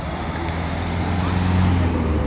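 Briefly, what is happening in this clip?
A motor vehicle passing on the road.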